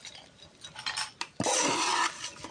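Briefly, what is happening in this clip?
A metal spoon scrapes and clinks against a metal sufuria as fried omena is scooped out of the pot.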